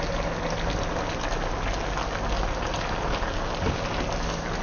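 Crabs and pumpkin in coconut milk simmering in an open pan: a steady fine bubbling and crackling of the broth.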